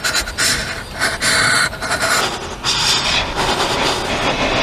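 A person breathing audibly in short, uneven breaths, with no voice.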